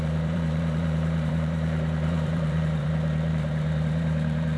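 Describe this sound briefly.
McLaren P1 GTR's twin-turbo V8 idling steadily with a deep, even hum.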